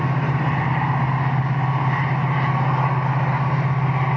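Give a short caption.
Diesel locomotive hauling a passenger train.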